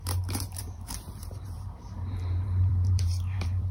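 Dell laptop keyboard keys clicking irregularly under a baby's hands, several quick clicks in the first second and a few more later, over a steady low hum.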